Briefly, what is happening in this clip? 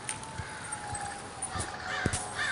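A large flock of American crows gathering to roost, many birds cawing at once in quick runs of harsh caws.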